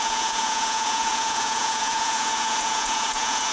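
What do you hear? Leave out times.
Condor food processor mixing a batter. A few clicks come as the lid and pusher are set in place.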